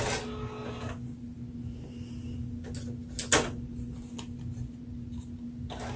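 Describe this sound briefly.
Toshiba DR-5 DVD recorder's disc tray motor.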